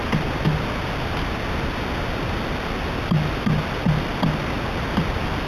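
Pileated woodpecker striking a decaying log with its bill, digging into the wood for carpenter ants: sharp woody knocks, three lighter ones at the start, then four heavier ones about a third of a second apart midway, and one last faint knock.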